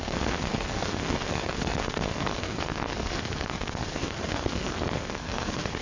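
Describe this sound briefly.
Surface noise of an old film soundtrack with no programme sound.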